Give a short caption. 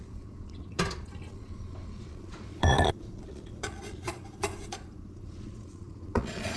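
Chef's knife chopping fresh herbs on a wooden cutting board.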